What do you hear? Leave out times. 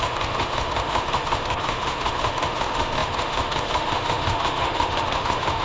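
Domestic sewing machine with a walking foot running steadily, machine-quilting straight lines through fabric and foam interfacing with a fast, even stitching rhythm.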